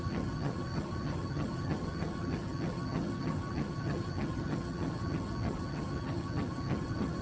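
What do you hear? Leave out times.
Treadmill running at about 7-minute-mile pace: a steady motor and belt whine.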